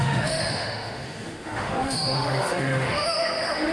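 Basketball game sounds in a large gym: a basketball dribbled on the hardwood floor, sneakers squeaking briefly several times, and spectators talking and calling out, all echoing in the hall.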